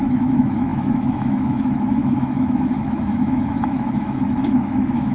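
Steady mechanical hum in the background, unchanging throughout, with a few faint ticks.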